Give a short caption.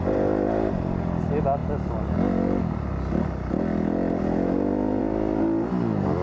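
Motocross dirt bike engine revving up and dropping back over and over.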